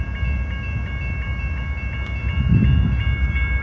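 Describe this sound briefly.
Railroad grade-crossing warning bell ringing steadily in high, repeating tones, the crossing's warning for an approaching freight train.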